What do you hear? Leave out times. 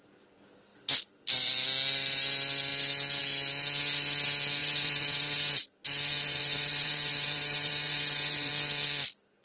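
Homemade tattoo machine built from a small DC motor, buzzing steadily as its needle works into skin: a steady low hum under a strong high hiss.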